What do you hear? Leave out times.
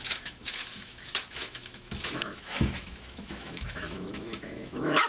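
Five-week-old Boxer puppies play-fighting, with scuffling and rustling on newspaper.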